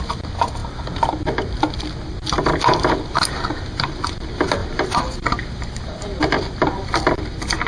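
Irregular light clicks and taps of hands handling parts around an engine's thermostat housing, with a few sharper knocks among them.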